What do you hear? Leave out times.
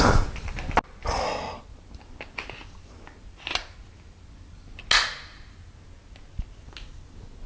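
Cordless electric staple gun firing into a wooden bed frame.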